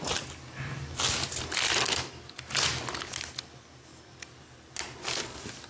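Pattern paper rustling under the hands and a pen scratching marks on it, in short irregular bursts, the loudest a little after one and a half seconds in.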